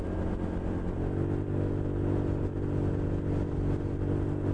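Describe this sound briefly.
Chinese GY6 150cc scooter engine pulling under way.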